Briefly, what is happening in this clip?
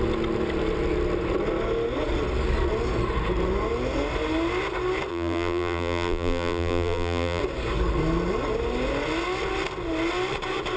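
A turbocharged BMW E30 with its M50 straight-six engine is being driven hard in a drift.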